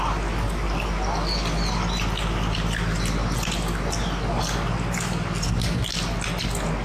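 Several people eating syrup-soaked gulab jamun: scattered light clicks of steel spoons against small steel cups, mixed with soft chewing.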